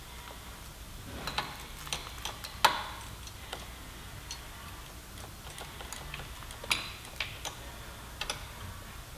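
Scattered light clicks and taps from hands working a motorcycle's front brake lever and caliper bleed screw during brake bleeding. The sharpest click comes about three seconds in and another near seven seconds.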